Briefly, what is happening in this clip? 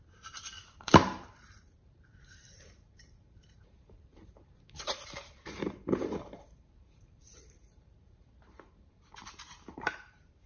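Sequins and glitter shaken out of small plastic containers onto slime: irregular bursts of rattling and pattering with sharp plastic clicks and taps, separated by short pauses.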